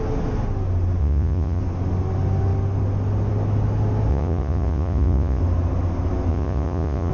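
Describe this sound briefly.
Fire engine accelerating on a wet road, heard from the cab.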